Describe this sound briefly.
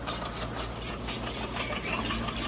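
Bulldozer working: its diesel engine running steadily under load, with a squeal and rapid clatter from the steel tracks. The engine note shifts pitch a couple of times.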